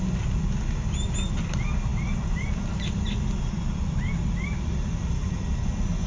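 A steady low hum with a few faint, short animal chirps over it. The chirps rise and fall in pitch, come singly or in pairs, and are spread through the middle of the stretch.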